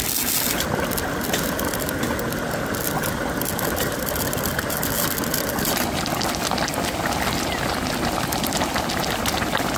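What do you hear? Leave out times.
Water trickling and bubbling: a shallow rocky stream, and a wok of fish curry boiling hard over a wood fire, with many small pops and ticks.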